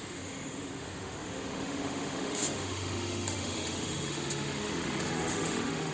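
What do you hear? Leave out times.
A steady low background rumble.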